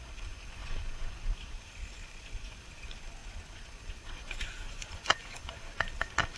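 Bicycle riding over a sandy dirt lot: a steady low rumble from the tyres and wind buffeting the handlebar-mounted microphone, with a scatter of sharp clicks near the end.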